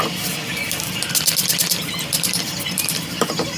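Light, quick clicking taps from makeup being dabbed onto the face: a run of about six in the middle, then a few more scattered near the end.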